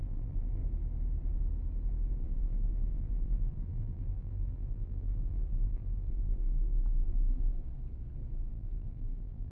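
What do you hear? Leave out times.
Vehicle driving on town streets: a continuous deep road-and-engine rumble that swells and eases several times.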